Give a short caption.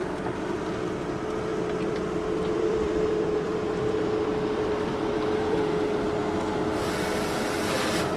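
Diesel engine of a tracked Tigercat log loader running.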